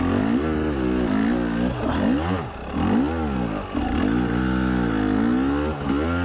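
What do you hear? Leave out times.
KTM EXC 300 TPI two-stroke single-cylinder enduro engine being ridden hard, the revs rising and falling again and again as the throttle is opened and closed.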